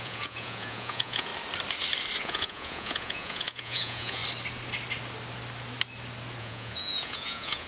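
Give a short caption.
Small songbirds calling in foliage: short high chirps and quick hooked whistled notes, irregular and scattered, with occasional sharp clicks.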